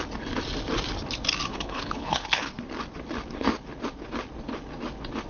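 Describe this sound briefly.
A person eating close to a microphone: chewing and biting with many sharp, crisp crunches at an irregular pace, coming in denser runs several times.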